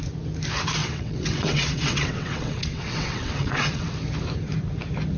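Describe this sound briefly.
Chef's knife slicing and trimming raw heart on a wooden cutting board: faint, irregular soft cuts with occasional taps of the blade on the board, over a faint steady low hum.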